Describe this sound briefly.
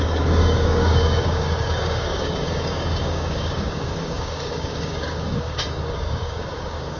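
Fendt 930 tractor's six-cylinder diesel engine running under load as it pulls a Väderstad Spirit 600C seed drill past.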